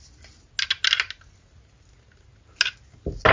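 A few light metal clicks of a wrench working the rotor nut on a Fin-Nor Ahab 16 spinning reel, a small cluster about half a second in, then a single louder knock near the end.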